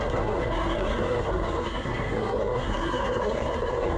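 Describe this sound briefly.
Electric go-kart's motor whining on the move, its pitch rising and falling again and again as the kart speeds up on the straights and slows for the corners, over steady rolling and tyre noise.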